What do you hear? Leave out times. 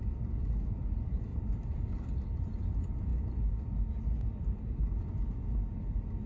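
Steady, loud low rumble of an Airbus A320neo's engines and airflow heard inside the passenger cabin around landing.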